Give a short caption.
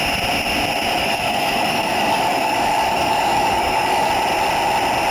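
Model train running, heard close up from on board: a steady, loud whine and hiss from the locomotive's electric motor, gearing and wheels on the rails, with several steady high-pitched tones.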